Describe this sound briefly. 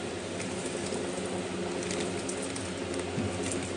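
Foil-lined cereal bag crinkling as cereal pieces are poured into a bowl of milk, with scattered light crackles and patters. A steady low hum runs underneath.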